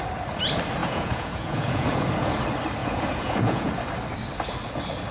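Asian elephant splashing and wading in a shallow pond: water sloshing under a constant noisy wash, with a heavier splash about three and a half seconds in as it drops into the water.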